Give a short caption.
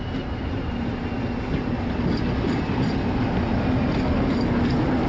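Diesel-locomotive-hauled passenger train passing close by: the locomotive's engine.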